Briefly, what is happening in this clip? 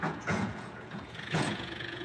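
Tractor engine running steadily at idle while its hydraulic tipping trailer is raised.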